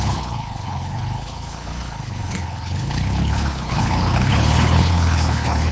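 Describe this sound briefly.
Motorcycle engine revving in repeated surges, its pitch rising and falling again and again as the throttle is worked on a slippery, muddy trail.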